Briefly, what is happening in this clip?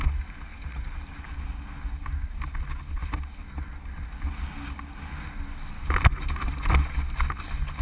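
Mountain bike riding fast down a rocky dirt trail, heard from a camera on the bike or rider: a heavy, uneven rumble of wind on the microphone mixed with tyres on dirt and stones and the rattle of the bike.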